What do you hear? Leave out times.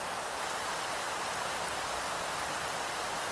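Artificial waterfall: a broad sheet of water pouring down a sloped wall and splashing into the pool below, a steady, even rush of water.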